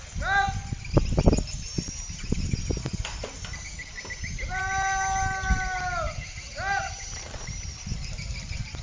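Drill commands shouted across a parade ground, given twice about five seconds apart. Each is a long, held, flat-pitched call ending in a short, clipped word, in the 'Hormaaat… gerak!' manner of an Indonesian flag ceremony.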